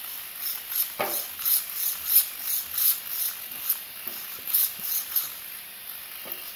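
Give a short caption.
Steering servo of a Team Magic B8ER 1/8 electric buggy whirring in many short bursts as the SVC stability system steers the front wheels.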